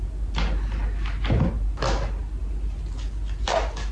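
A deck of tarot cards being shuffled by hand: a string of short, unevenly spaced swishes of cards sliding against one another, the loudest near the end.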